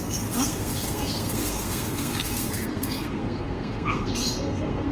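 A dog whimpering over steady outdoor background noise, with short high bird chirps.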